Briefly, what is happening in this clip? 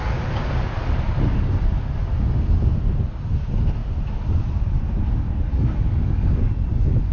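Wind buffeting a bike-mounted action camera's microphone over city traffic while riding a fixed-gear bike, a steady low rumble throughout.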